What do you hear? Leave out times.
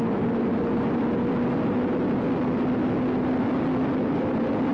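600cc racing motorcycle engine at high revs over a steady rush of wind. The pitch climbs with small drops at the upshifts.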